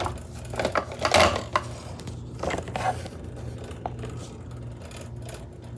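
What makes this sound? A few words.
toy car motor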